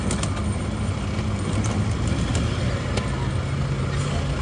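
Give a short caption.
Busy road traffic with a steady low engine and tyre rumble.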